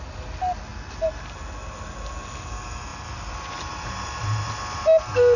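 Mechanical cuckoo calls from small pitched whistle mechanisms. A faint two-note "cuck-oo" sounds about a second in. Near the end a louder one falls from a higher note to a lower, held second note, over a faint steady hum.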